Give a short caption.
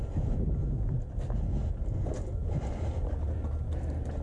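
Low, continuous rumble of wind and body movement on a body-worn action camera's microphone as the wearer moves on foot, with faint, indistinct voices in the background.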